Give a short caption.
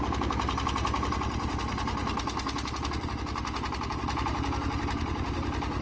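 Single-cylinder diesel engine of a two-wheel công nông tractor running steadily with a fast, even chug as it hauls a loaded trailer along a rutted dirt track.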